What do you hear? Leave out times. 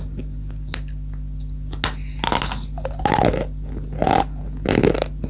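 Close-miked chewing of dry white edible clay chunks.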